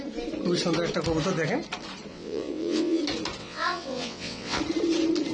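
White Bombay pigeons cooing in a cage: low, rolling coos, the longest ones in the second half lasting about a second each.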